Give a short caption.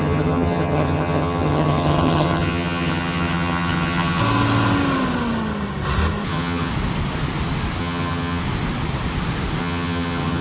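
Harvesting machine's engine running steadily.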